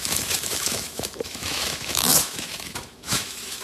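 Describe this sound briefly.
Plastic packaging crinkling and tearing as it is worked open by hand, a steady crackle broken by several louder rips.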